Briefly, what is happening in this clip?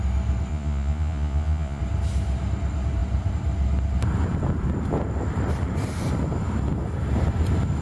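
Freight train led by a group of diesel locomotives, MEC 310 in front, passing with a steady low diesel engine rumble.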